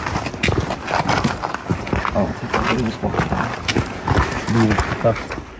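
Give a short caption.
Footsteps on a rocky trail with trekking-pole tips clicking irregularly on stone. Faint, indistinct voices come in now and then.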